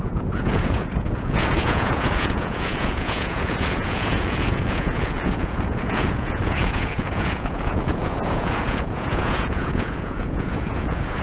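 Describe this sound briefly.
Wind buffeting the microphone while riding downhill: a loud, steady rumbling rush.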